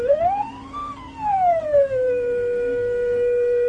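EICO audio tone generator putting out a sine-wave tone, steady at first, then swept smoothly up by more than an octave and back down within about two seconds, then held steady again until it cuts off suddenly at the end.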